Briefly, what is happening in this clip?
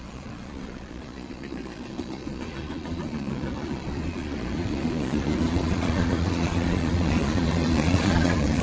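Freight cars of a Union Pacific manifest train rolling past at speed.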